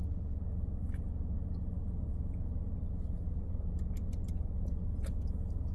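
Steady low rumble of a car's engine idling, heard from inside the cabin, with a few faint clicks from sipping at an aluminium drink can.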